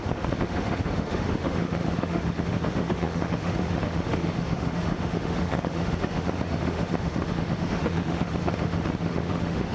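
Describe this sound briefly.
FPV drone's motors and propellers humming steadily, mixed with wind on the microphone.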